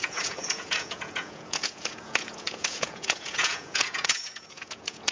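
Irregular sharp clicks and clattering taps, several a second and unevenly spaced: small hard objects being handled.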